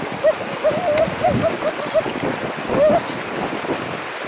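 Shallow rocky stream running, a steady rush of water with frequent quick gurgles and bubbling, and splashing as feet wade through it.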